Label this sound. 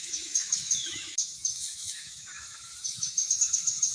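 animal call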